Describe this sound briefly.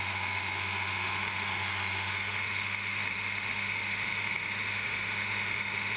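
Simonini two-stroke paramotor engine and propeller running steadily at cruising throttle in flight.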